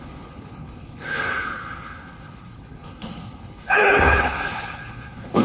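A man breathing hard while recovering from an all-out workout: a heavy exhale about one and a half seconds in, then a louder gasping breath a couple of seconds later. A short sharp knock comes near the end.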